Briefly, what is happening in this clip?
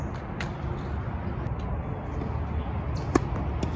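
Tennis racquet strings striking the ball on a serve.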